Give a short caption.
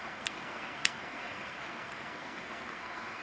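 Keys of a Citizen CT-600 desktop calculator pressed one at a time to test it, about six short plastic clicks at uneven intervals.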